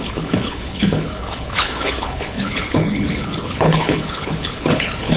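Close-up eating noises: soft, irregular wet clicks and smacks of chewing, and fingers squishing watery panta bhat (soaked rice) in a steel bowl.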